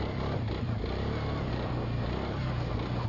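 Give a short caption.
Suzuki King Quad 750 ATV's single-cylinder four-stroke engine running as the quad drives over snow.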